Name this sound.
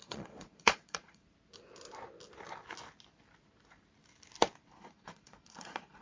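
packaging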